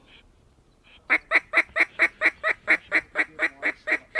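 A fast, even run of about fifteen loud, honk-like waterfowl calls, roughly four or five a second, starting about one and a half seconds in.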